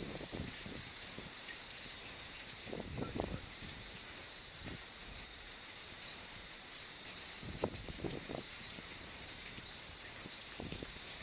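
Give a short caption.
Steady, high-pitched chorus of evening insects, with low rumbling swells coming and going underneath.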